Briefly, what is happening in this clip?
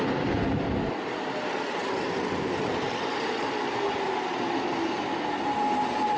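Eizan Electric Railway 700-series electric railcar running past close by, its wheels and motor growing louder to a peak, with pitched whines sliding downward.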